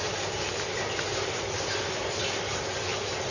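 Shower with an electric instant water heater running: a steady hiss of flowing water with a low, constant hum underneath.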